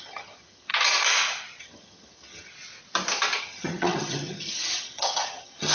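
Handling noise from a Husqvarna 450 chainsaw being turned and gripped on a wooden workbench: several short bursts of knocking, sliding and clicking of its plastic housing and handles, the loudest about half a second in. The engine is not running.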